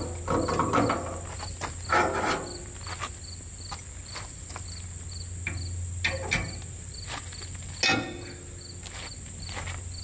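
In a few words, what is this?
pickup truck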